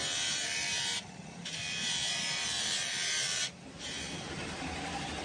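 A loud, steady hiss that cuts out sharply twice for a moment and fades away about four seconds in.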